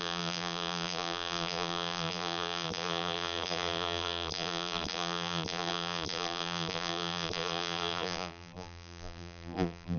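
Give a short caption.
Sailrite Fabricator industrial sewing machine, run by its servo motor, stitching through a stack of ten layers of leather: rapid ticking of the needle strokes over a steady motor whine.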